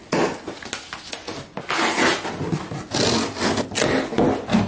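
Cardboard boxes being handled and opened: scraping and rubbing of cardboard in uneven bursts, with a few sharp knocks.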